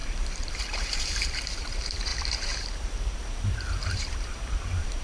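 A hooked salmon splashing in shallow water at the edge of a grassy bank, the splashes bunched in the first few seconds, over a steady low rumble.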